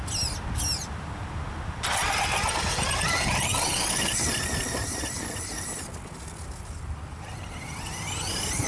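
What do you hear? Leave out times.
Traxxas E-Revo 2.0 RC monster truck's brushless electric motor and drivetrain whining as the truck speeds across sand. The whine rises and falls in pitch over three passes, over a steady low rumble of wind on the microphone.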